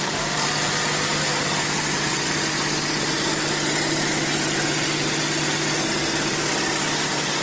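Loud, steady drone of a North American T-28 Trojan's piston engine and propeller with rushing airflow, heard from inside the cockpit in flight. A steady low hum runs under an even wash of noise.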